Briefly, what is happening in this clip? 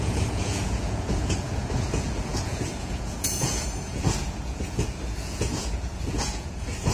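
Twin WAG-7 electric locomotives running past.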